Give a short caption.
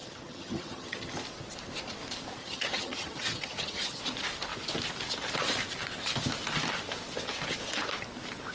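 Newspaper crinkling and rustling under a Pembroke Welsh Corgi and her puppies as they play-wrestle on it, in irregular scrapes and crackles with a few sharper ones.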